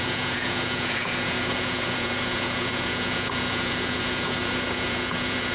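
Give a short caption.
Steady electrical mains hum and hiss of an old home-video recording, with a few faint short clicks scattered through it.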